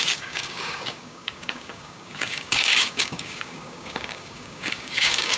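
Crinkling rustles from a piping bag being squeezed and baking parchment being handled on a tray while meringue is piped. The rustles come in three short bursts, near the start, about three seconds in and about five seconds in.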